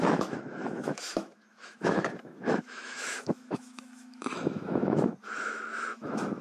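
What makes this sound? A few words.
breathing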